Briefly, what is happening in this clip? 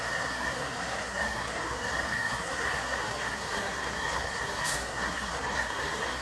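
Two GE AC44CW diesel-electric locomotives with V16 engines idling loudly: a steady diesel rumble with a constant high whine over it. Several short sharp hisses break in.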